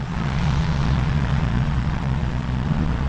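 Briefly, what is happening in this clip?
Steady wind rushing over the microphone and a bicycle's tyre noise on a wet paved path, with a constant low hum underneath.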